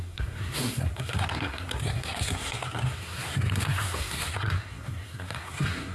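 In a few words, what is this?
room noise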